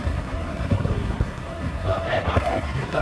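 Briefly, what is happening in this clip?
Open-air ambience of a football pitch.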